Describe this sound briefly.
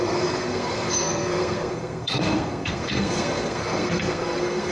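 Steel parts clinking and knocking as a flat steel stationary blade and tools are handled against the machine's cutting chamber: several sharp metallic clinks, irregularly spaced.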